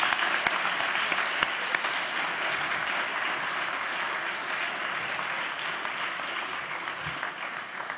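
An audience applauding: a steady crackle of many hands clapping, tapering off near the end.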